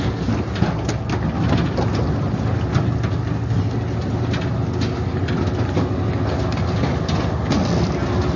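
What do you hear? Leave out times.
An engine running steadily with a low hum, with irregular clatter and clicks over it.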